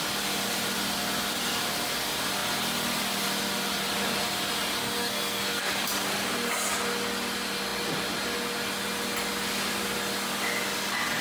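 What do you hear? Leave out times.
Injection moulding machine running: a steady machine hum with held tones, broken by occasional knocks and clanks.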